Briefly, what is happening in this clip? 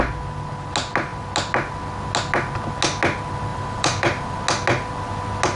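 Button clicks from the page keys of a RadioMaster TX16S transmitter being pressed again and again to step through menu pages. About twenty sharp clicks come at uneven intervals, many in quick press-and-release pairs.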